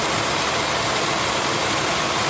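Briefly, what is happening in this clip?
Rolls-Royce Trent 1000 turbofan on a Boeing 787 running during a ground engine test: a loud, steady rush of jet noise with high whining tones.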